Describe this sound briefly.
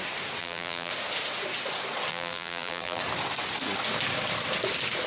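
Heavy rain falling on wet brick paving.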